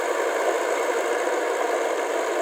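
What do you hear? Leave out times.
Massey Ferguson tractor engine running steadily as it pulls a rotary tiller.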